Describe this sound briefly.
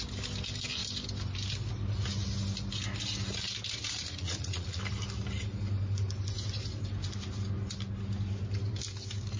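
Corrugated plastic split wire loom being handled and worked over engine harness wires: irregular crinkling, clicks and scrapes, over a steady low hum.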